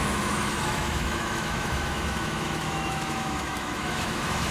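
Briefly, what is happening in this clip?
Cummins ISL8.9 inline-six diesel of a Dennis Enviro 500 double-decker bus running under way, its drone holding steady in stretches and stepping in pitch.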